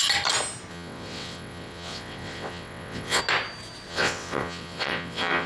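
Light metallic clinks and knocks on a countertop from a metal dough scraper being handled, a pair right at the start and more a little past halfway, with soft pats of hands shaping cracker dough between them.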